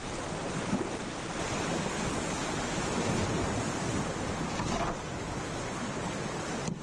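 Fast river water rushing and splashing around a kayak as it runs a chute, with wind buffeting the microphone.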